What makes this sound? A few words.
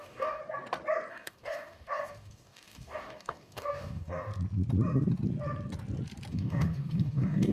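dog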